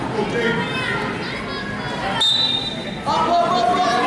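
Spectators and coaches shouting at a wrestling match in a gym, several voices at once with no clear words, with a loud, sustained yell starting near the end.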